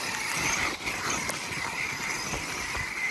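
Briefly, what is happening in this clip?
Axial RR10 Bomber 2.0 1/10-scale RC rock racer running: a steady high whine from its brushless Fusion Pro motor, 17-tooth pinion and metal 68-tooth spur gear.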